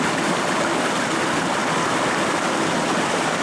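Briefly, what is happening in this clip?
Steady rush of a small stream running over rocks, with a few faint short high notes now and then.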